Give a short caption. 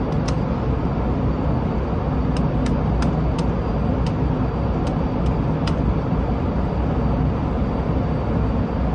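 Steady rushing roar of an indoor shooting range's ventilation system, with a dozen faint sharp clicks scattered through it.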